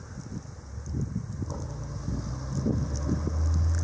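A vehicle's engine running as it drives along a snowy street, a low hum that grows steadily louder as it approaches and peaks near the end. Gusty wind buffets the microphone throughout.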